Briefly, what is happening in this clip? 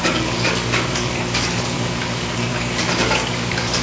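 Aquarium filter water: faint, irregular drips and bubble pops over a steady low hum.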